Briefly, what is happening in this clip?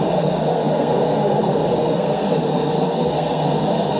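Steady rushing noise from outdoor riverside footage played back through a computer's speaker.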